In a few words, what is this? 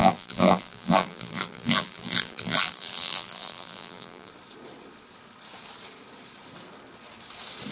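palette knife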